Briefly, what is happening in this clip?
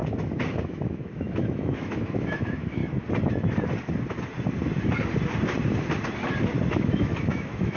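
Passenger train running along the track, heard from an open coach window: a steady rolling rumble with wheel clatter over the rail joints, and wind rush.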